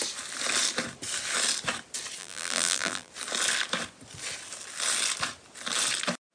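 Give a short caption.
Glitter-coated floral foam crunching and crackling as it is squeezed by hand.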